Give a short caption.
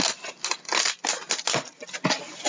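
A sealed cardboard shipping case being cut and opened.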